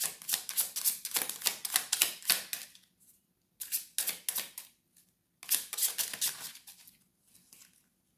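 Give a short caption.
A tarot deck being shuffled by hand: fast runs of card clicks and flutters.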